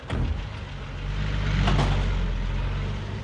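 Low, steady rumble of a motor vehicle engine, swelling around the middle and fading toward the end. A brief high-pitched voice-like call sounds at the very start.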